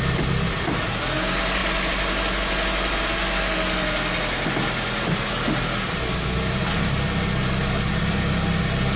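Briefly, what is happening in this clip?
Honda CR-V's 2.4-litre four-cylinder engine idling steadily, heard from inside the cabin, while the freshly refilled automatic transmission is shifted through each of its gears with the brakes held.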